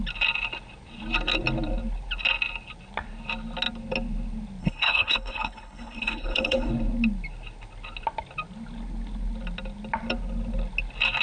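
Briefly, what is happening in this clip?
Underwater audio from a GoPro in its housing on the seabed.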